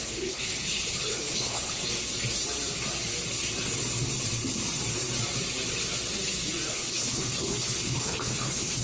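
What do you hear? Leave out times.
Water running steadily from a kitchen tap into a sink.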